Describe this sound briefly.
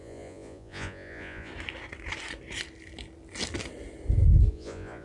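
Close-miked chewing of chicken curry and puri.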